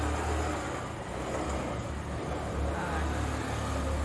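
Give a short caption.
Road traffic on a nearby street: the steady low rumble of a passing vehicle's engine with tyre and road noise.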